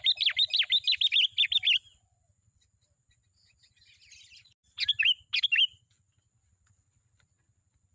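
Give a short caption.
Sooty-headed bulbul singing.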